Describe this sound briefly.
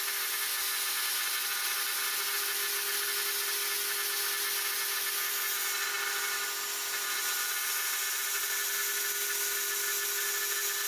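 Router with a two-flute bit running at full speed in a shop-built slot mortiser, milling aluminum angle.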